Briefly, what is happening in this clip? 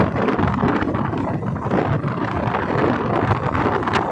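Wooden boat under way on open water: a steady rush and rumble of the boat running, with wind buffeting the microphone.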